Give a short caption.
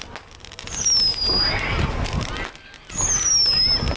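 Fireworks being set off: scattered sharp pops and cracks.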